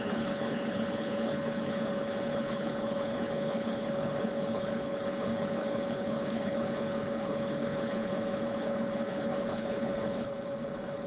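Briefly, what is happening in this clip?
Bridgeport milling machine spindle running steadily with a whine while it reams a hole in a cast cylinder cover.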